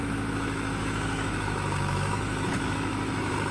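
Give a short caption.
JCB 3DX backhoe loader's diesel engine running steadily.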